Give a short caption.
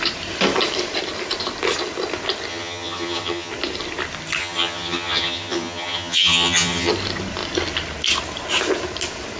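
Close-miked eating of pork pepper soup: irregular chewing and biting on pieces of pork, with many sharp wet mouth clicks and a few louder crunchy bites.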